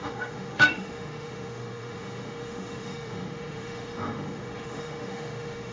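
Metal lathe parts handled and set together: one sharp metallic clink about half a second in as the base meets the lathe bed, with a few faint knocks of handling later.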